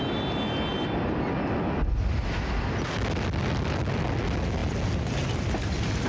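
Phone-microphone recording of the ammonium nitrate explosion at the port of Beirut. Under a steady noisy rumble, a sudden deep boom arrives about two seconds in, followed by a continuous roar as the blast reaches the camera and shakes it.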